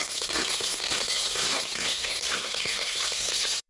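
Curry leaves, lentils and mustard seeds sizzling and crackling steadily in hot oil, the tempering for a thoran. The sound breaks off for a moment near the end.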